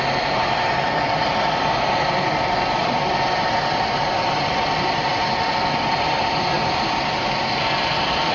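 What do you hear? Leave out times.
Model diesel locomotives running a freight train along a layout: a steady, unbroken engine-like drone.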